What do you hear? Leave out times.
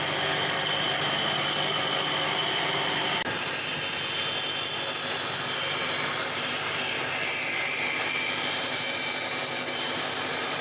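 Electric power tool running against wood: a steady motor hum under a rasping, rubbing noise.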